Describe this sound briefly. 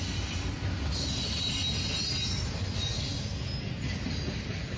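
Double-stack intermodal freight train's well cars rolling past, with a steady low rumble of steel wheels on rail.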